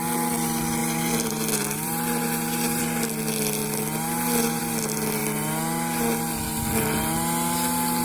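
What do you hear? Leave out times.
Husqvarna 545RX two-stroke brush cutter at full throttle, its trimmer line cutting grass, the engine note wavering slightly under load.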